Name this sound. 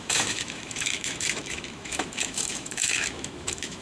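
seashells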